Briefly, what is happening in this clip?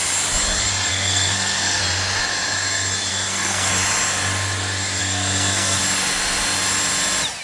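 Dyson V6 cordless vacuum running with its mini motorised brush tool over upholstery fabric: a steady motor whine and airflow rush with high steady tones, broken by a couple of brief knocks.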